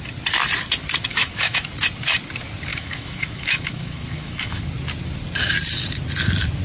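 Scattered light clicks and taps of hard plastic as a toy sniper rifle and its scope are handled, with a short scrape about five and a half seconds in as its magazine is picked up.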